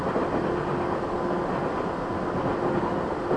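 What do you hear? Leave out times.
Tokyu 8500-series electric commuter train running at speed, heard from on board: a continuous rumble of wheels on rail with steady whining tones from the running gear.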